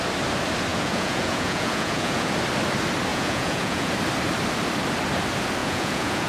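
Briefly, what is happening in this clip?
Steady, unbroken rush of moving water: surf breaking and tidal water surging at a river mouth.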